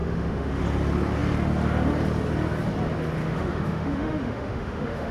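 A motor vehicle's engine passing by, its drone swelling about a second in and then easing off, with a few faint voices.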